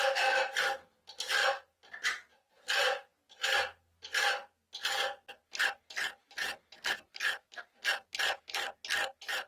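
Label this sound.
file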